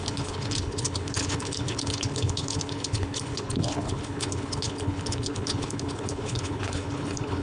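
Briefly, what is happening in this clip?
Several juvenile Virginia opossums chewing banana with open mouths: a dense run of quick, wet smacking and clicking sounds. A steady low hum lies under it.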